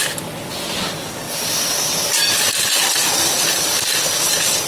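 Moistened couscous grains scooped by gloved hands and dropped into the oiled metal steamer basket of a couscoussier: soft rustling and pattering in a few short clusters, near the start and again around two and a half seconds in.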